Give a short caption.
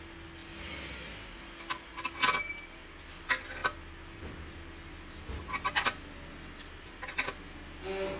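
Metal automatic transmission parts clinking and clicking as a clutch drum and its steel clutch plates are handled and fitted together, in scattered irregular clinks over a low steady hum.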